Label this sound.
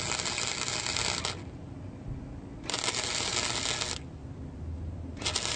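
welder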